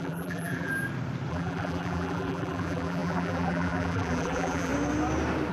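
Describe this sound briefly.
Steady outdoor din of background voices and idling vehicle engines.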